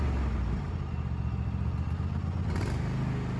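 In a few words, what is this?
lawn tractor engine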